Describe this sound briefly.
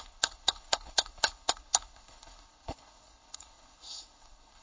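Wooden baton knocking on a Condor Bushlore knife, driving its blade point-first into a log chopping block.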